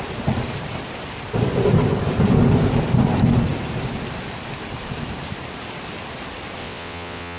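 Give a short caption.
Steady heavy rain with thunder.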